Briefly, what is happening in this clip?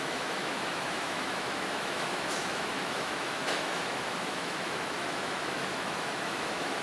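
Steady, even hiss of background noise, with a few faint soft ticks scattered through.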